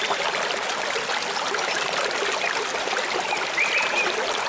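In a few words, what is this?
sparrow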